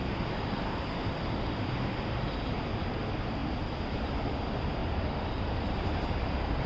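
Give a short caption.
City street traffic: a steady wash of road noise.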